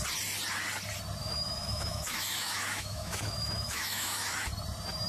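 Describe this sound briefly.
Canister vacuum cleaner running with its hose nozzle worked over a shiny nylon puffer jacket: a steady motor hum under crinkling and rustling of the fabric.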